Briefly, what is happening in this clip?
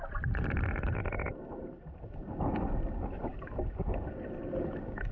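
Irregular water sloshing and gurgling from swimming at the surface while snorkeling, with surges of splashing from strokes and a couple of short falling gurgles.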